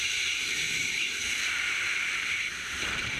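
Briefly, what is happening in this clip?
Steady rush of freefall wind over a skydiver's camera microphone.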